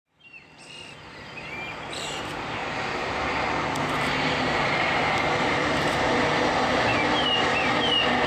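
Rumble of an approaching train hauled by a WAP-7 electric locomotive, with a steady low hum, growing steadily louder. A bird chirps several times near the end.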